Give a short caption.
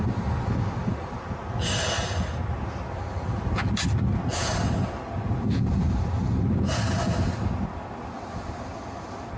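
A person blowing up a balloon by mouth.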